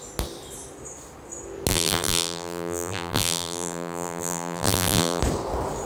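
Microphone handling noise: a scatter of sharp knocks and clicks, several close together about one and a half seconds in and again about four and a half seconds in, as the clip-on microphone and phone are moved about. A steady rushing noise comes up near the end.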